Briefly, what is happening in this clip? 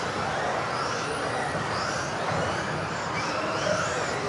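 Several electric 1:10 off-road RC buggies racing together, their motors whining and gliding up and down in pitch as they accelerate and brake, over a steady rush of tyre noise.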